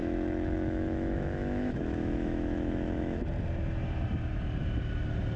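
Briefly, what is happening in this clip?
KTM 1290 Super Adventure S's 75° V-twin running through a Remus 8 exhaust under way, its pitch climbing in long pulls and dropping back sharply at each gear change, several times.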